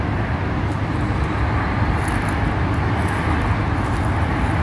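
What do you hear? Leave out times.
Steady low outdoor rumble, like distant traffic or wind.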